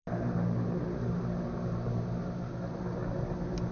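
Helicopter flying overhead at a distance: a steady low rumble of engine and rotor.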